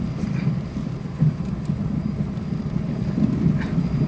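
Car driving slowly through rain and floodwater, heard from inside the cabin as a steady low rumble of engine and tyres, with a few faint ticks.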